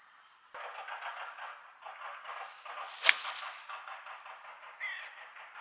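A six-iron striking a golf ball from the rough: one sharp crack about three seconds in. Under it runs a steady rustling noise that begins just under a second in.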